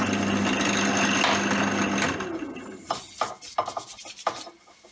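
Bench drill press running as the bit cuts 6 mm holes through aluminium plate, with one sharp click about a second in. The motor then winds down and a few light knocks follow as the plate is handled on the table.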